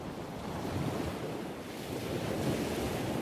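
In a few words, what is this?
water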